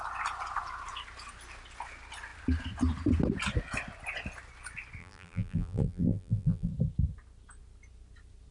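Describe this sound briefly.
Handling noise on the podium microphone.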